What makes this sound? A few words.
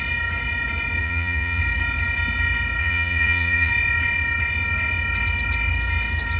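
crossing bell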